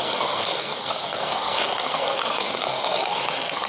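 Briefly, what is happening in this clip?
Plarail toy train running along plastic track: a steady whir and rattle from its small motor, gears and wheels, with frequent small clicks.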